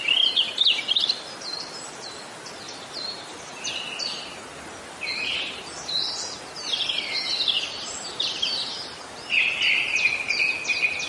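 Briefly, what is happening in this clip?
Several small birds singing and chirping in short, overlapping phrases and trills over a faint steady hiss.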